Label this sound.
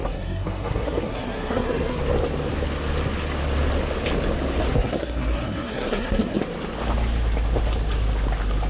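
pickup truck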